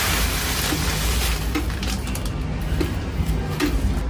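Light rustling with a few short clicks and taps from hands handling a plant pot and peat-perlite potting mix.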